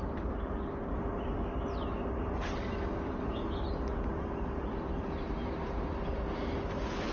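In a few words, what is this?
ambience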